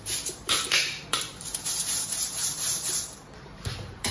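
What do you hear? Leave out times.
Rinse water draining from washed sushi rice, trickling through a stainless mesh strainer into a steel sink. There are a few sharp clinks of metal bowls and strainer knocking together as the rice is tipped from one into the other.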